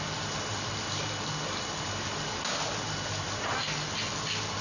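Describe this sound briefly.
Kitchen work sounds: two sharp clanks of cookware.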